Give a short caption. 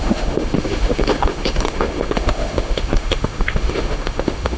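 Close-up mouth sounds of someone eating a soft cream cake: chewing and wet lip smacks with irregular sharp clicks, going on throughout.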